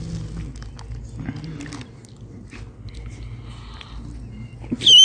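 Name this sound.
plastic bag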